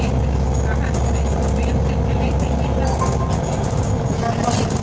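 Cabin sound of an Irisbus Citelis 10.5 m CNG city bus on the move: the steady drone of its natural-gas engine with interior rattles, the low engine note changing about four seconds in.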